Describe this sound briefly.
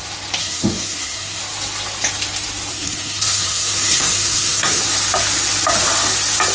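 Chopped onion and garlic frying in butter in a non-stick pan, sizzling steadily, with a wooden spoon scraping, stirring and tapping against the pan.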